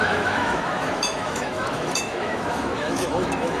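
Busy restaurant dining room: steady background chatter of diners, with cutlery and dishes clinking a few times.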